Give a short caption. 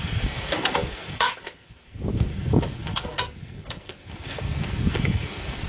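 Wind rumbling on the microphone.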